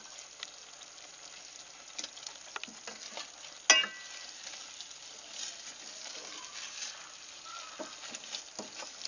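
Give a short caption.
A metal spoon stirs and scrapes thick chicken curry in a steel pot over a low sizzle, clinking against the pot's sides.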